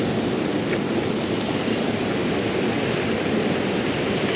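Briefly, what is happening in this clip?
Steady wash of ocean surf on a rocky shore, with some wind on the microphone.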